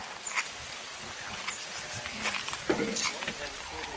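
Lion cubs feeding on a carcass, with scattered faint crunching clicks as they chew, under faint murmured voices.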